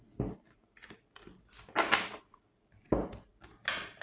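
Decks of cards being picked up and set down on a tabletop: several soft thunks, the two loudest about half a second in and about three seconds in, between brief rustles of cards sliding.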